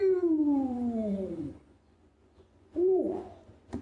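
A man's drawn-out vocal exclamation, like a long "ooooh", sliding steadily down in pitch and fading out before two seconds in, followed about three seconds in by a brief rising-and-falling vocal sound.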